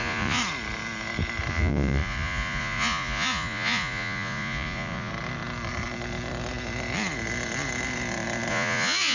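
Traxxas Jato 3.3 RC car's small nitro two-stroke engine idling with a buzzy note, blipped several times with short throttle revs that rise and fall quickly. The biggest rev comes near the end.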